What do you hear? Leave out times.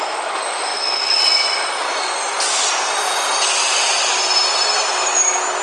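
A Chichibu Railway 1000 series electric train (an ex-JNR 101 series) pulls into the platform at low speed under steady running noise, with high wheel squeals and a few sharp clicks.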